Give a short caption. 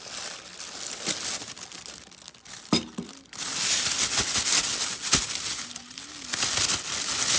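Clear plastic bag crinkling and rustling as raw marinated chicken wings are handled and packed into it.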